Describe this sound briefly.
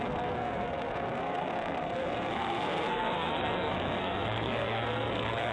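Model aircraft in flight heard from its onboard camera: a loud, steady rush of air over the camera, with the motor's whine underneath.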